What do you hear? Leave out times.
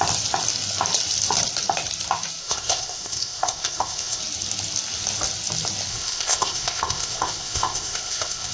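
Sliced onion and garlic sizzling in hot oil, with a wooden spatula scraping and knocking against the pan in many short, irregular clicks as it stirs.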